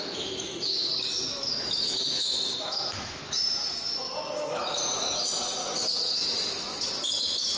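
Basketball shoes squeaking in many short high chirps on the gym floor during live play, with a ball bouncing and players' voices calling out.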